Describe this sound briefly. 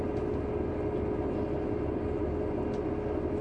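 Caterpillar C9 ACERT diesel engine of a 2003 Neoplan AN459 articulated bus, heard from on board, running steadily with a loud, even drone and a held tone.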